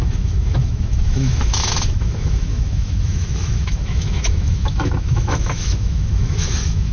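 Handling noise as a hooked fish is unhooked by hand: small clicks and two brief rustles, about one and a half seconds in and near the end, over a steady low rumble.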